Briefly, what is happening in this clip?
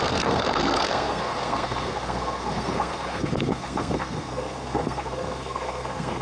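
Inside a moving gondola cable car cabin.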